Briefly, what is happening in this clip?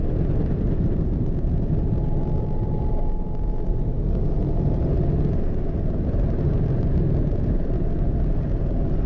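Cockpit noise of a Mi-35 attack helicopter in flight: the twin turboshaft engines and main rotor make a loud, steady, deep rumble.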